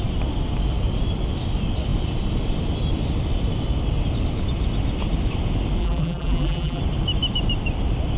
United States Minor Outlying Islands - Laysan albatross soundscape ...
Laysan albatross soundscape ... Sand Island ... Midway Atoll ... recorded in the lee of the Battle of Midway National Monument ... open lavalier mics either side of a furry table tennis bat used as a baffle ...laysan albatross calls and bill clapperings ... very ... very windy ... some windblast and island traffic noise ...
19 March 2012